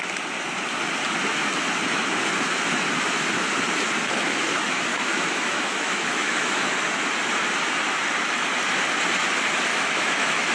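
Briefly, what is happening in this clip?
Muddy swamp water surging and churning as the ground collapses into a sinkhole.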